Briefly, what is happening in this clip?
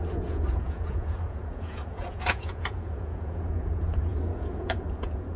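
Dental floss being sawn behind a car's rear badge to cut its adhesive tape: faint rubbing with a few sharp small clicks, over a steady low hum.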